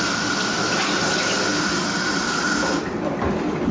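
Kitchen faucet running into a stainless steel sink, with water splashing over hands and dishes under the stream. The water stops suddenly about three seconds in, leaving a few soft knocks.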